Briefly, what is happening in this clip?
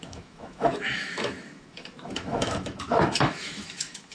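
Metal tools and fittings clinking, knocking and rattling in a plastic tray as a radiator's microbore pipework is worked on by hand, in scattered clicks and knocks.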